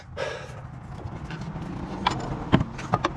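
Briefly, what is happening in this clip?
Scattered clinks and knocks of a CV axle being handled and worked into place under the front of an SUV.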